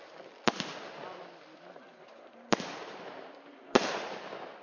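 Aerial fireworks bursting overhead: four sharp bangs, roughly a second or two apart, each trailing off as it fades. The first comes with a quick second crack right behind it.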